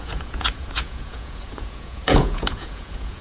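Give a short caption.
Light clicks and ticks of a plastic propeller and aluminium spinner nut being screwed by hand onto a brushless motor's prop adapter.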